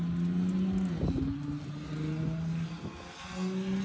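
A motor vehicle's engine running, loud and steady, its pitch shifting about a second in and stepping up near the end.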